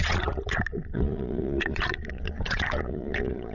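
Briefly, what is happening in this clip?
Sea water splashing and sloshing as a swimmer's arm strokes at the surface, with the camera dipping under the water and back out.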